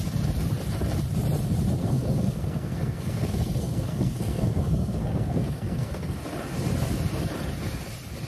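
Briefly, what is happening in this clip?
Loud wind buffeting a phone microphone while riding fast down a groomed ski run: a steady rumble, with the hiss of sliding over packed snow.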